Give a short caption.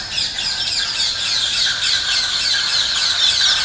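Large-scale model Union Pacific Big Boy locomotive and its freight cars running along garden railway track: a steady high squeal with a rapid run of fine clicks from the wheels and track.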